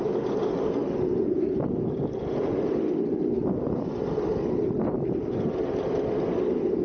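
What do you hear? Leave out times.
Street luge's urethane wheels rolling fast on asphalt, a steady low roar mixed with wind rushing over the microphone.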